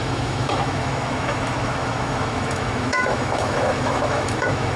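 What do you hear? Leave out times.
Raw potato cubes being tipped into a steel cooking pot of vegetables, with three sharp clinks of metal on metal.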